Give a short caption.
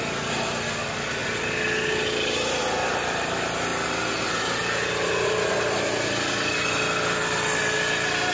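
An engine running steadily, its pitch shifting a little now and then.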